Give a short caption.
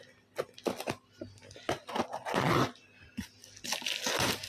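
A delivery parcel being torn open by hand.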